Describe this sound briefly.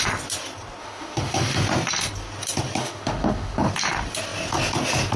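Wooden mallet striking leather work gloves, in quick runs of sharp knocks with short pauses between them, over a steady low hum.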